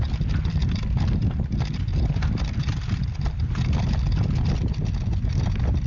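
Heavy wind rumble on the microphone of an action camera riding along on a moving mountain bike, with many small rattles and clicks from the bike and its tyres on a rough dirt path.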